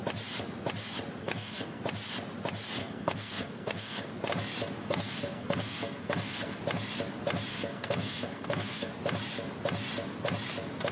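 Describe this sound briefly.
YHM PR-13 CNC piston ring and wave spring machine running, first as a steady hum.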